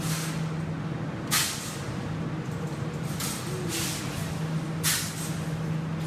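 Claw machine gantry motor humming steadily as the claw travels across the cabinet, with five short, sharp hisses, the loudest about a second in and near the end.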